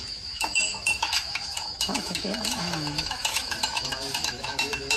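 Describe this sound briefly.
Metal spoon stirring coffee in a ceramic mug, clinking against its sides over and over in quick light taps.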